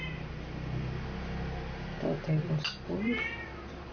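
A cat meowing: a short, high call at the start and another a little after three seconds. A metal spoon clinks once against a glass bowl just before the second call.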